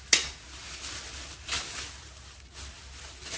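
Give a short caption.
Hands working on a steel motorcycle shipping crate: scattered small clicks and faint rustling.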